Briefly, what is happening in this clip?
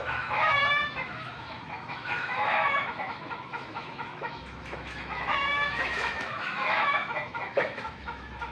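Chickens clucking in repeated short calls.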